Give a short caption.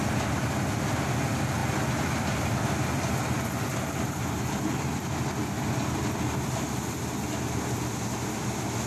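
Tractor-driven grain thresher running steadily under load: the tractor engine and the spinning threshing drum make a constant, loud mechanical din.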